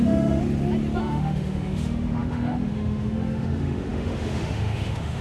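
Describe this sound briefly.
Street ambience of a roadside market.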